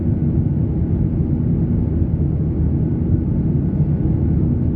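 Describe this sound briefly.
Steady cabin noise of a Boeing 737-800 in climb: the low drone of its CFM56-7B turbofan engines and rushing airflow, with a faint steady hum and no changes.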